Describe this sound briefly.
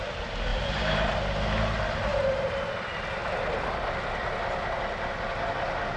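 Heavy diesel semi tractor, a 1996 Freightliner FLD120, idling steadily with a low rumble.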